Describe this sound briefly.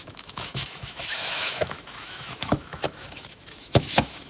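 Sheets of thick cardstock in a Prima Marketing 12-inch paper pad being lifted, flexed and turned over by hand: irregular rustling swishes of the card, with sharp snaps and taps as the sheets flip and settle.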